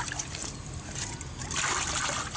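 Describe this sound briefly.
Water splashing and trickling as a small cooking pot is dipped into a shallow ditch and filled, with a few clinks of the pot.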